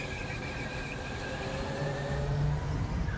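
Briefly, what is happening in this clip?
Racing kart at speed, heard from the driver's seat: its motor note climbs and falls again and again through the corners, with the tyres squealing.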